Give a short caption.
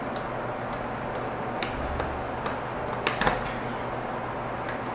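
Irregular light plastic clicks and taps, a dozen or so, as a wall switch and its plastic mounting frame are handled and pressed into place on the box, over a faint steady hum.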